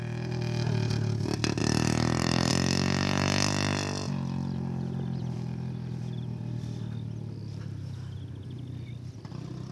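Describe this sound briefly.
Small dirt bike engine running close by.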